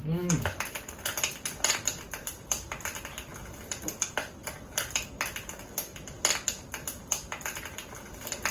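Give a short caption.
Soft, dense crackling and clicking, like a log fire, from a fireplace video playing on a tablet.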